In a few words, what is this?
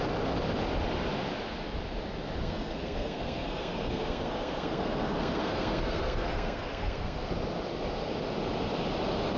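surf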